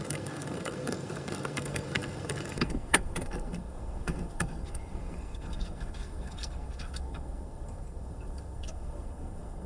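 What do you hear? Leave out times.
Scattered light metallic clicks and taps as an adjustable wrench works the collar nut of a Console Vault lock on the safe's steel lid, loosening it so the lock can come out.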